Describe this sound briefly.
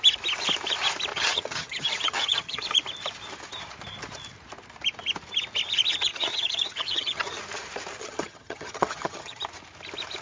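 Ducklings peeping, runs of many quick high cheeps, with sharp clicks and taps of bills pecking crumbled feed off a plastic tub.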